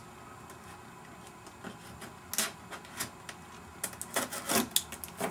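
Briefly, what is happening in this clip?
A new iMac's box being opened by hand: quiet, scattered clicks, taps and scrapes of packaging being handled.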